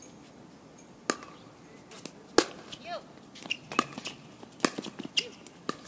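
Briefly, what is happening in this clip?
A pickleball rally.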